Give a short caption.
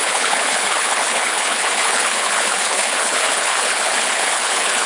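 Creek water spilling over rocks in a small cascade: a steady, even rush of running water.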